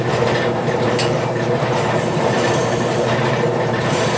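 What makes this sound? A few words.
wood lathe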